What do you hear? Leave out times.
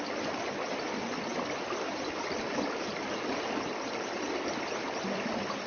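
Shallow stream running over rocks and stones, a steady, even rush of water with no breaks.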